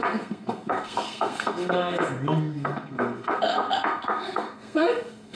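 People laughing and talking indistinctly around a table, with small knocks and clicks among the voices.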